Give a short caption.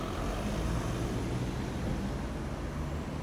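Road vehicle engines and tyre noise running steadily, a low rumble with no siren sounding.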